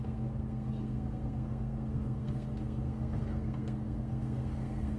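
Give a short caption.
Scattered faint clicks and taps of hands working inside an open laptop, plugging in the battery connector and driving a small screw with a precision screwdriver, over a steady low hum.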